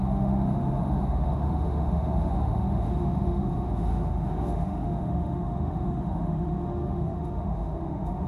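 Inside a 2016 Nova Bus LFS city bus under way: the steady drone of its engine and drivetrain with road noise, easing a little in the second half, and a faint high whine over it.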